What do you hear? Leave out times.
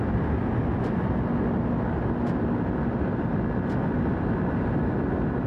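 Yezdi Roadster motorcycle at speed, heard from the rider: a steady roar of wind and engine that holds level throughout.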